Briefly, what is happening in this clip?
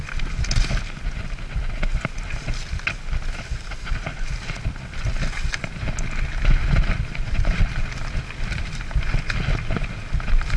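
Mountain bike ridden fast over a rough stony singletrack, heard from a camera on the rider: a continuous low rumble of wind on the microphone mixed with a constant jumble of knocks and rattles as the tyres and bike go over the stones.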